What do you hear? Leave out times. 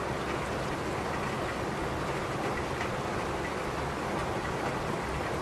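Steady rain, an even hiss of falling drops with no pauses or distinct events.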